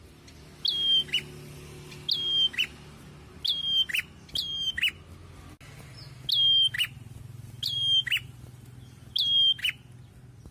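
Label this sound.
tailorbird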